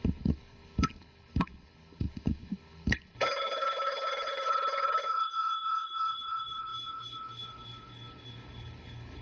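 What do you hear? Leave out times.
A run of irregular sharp clicks and knocks over a faint steady hum.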